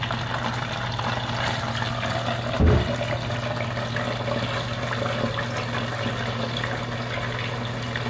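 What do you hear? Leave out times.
Hot oil bubbling and sizzling in a pot as thin-cut raw potatoes are dropped in a handful at a time to deep-fry into french fries.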